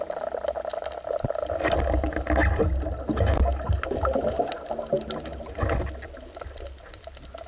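Underwater sound through a housed action camera: muffled water rush and low surges with many scattered sharp clicks and crackles, fading toward the end.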